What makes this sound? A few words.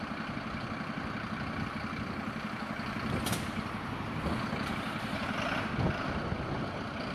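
fire engine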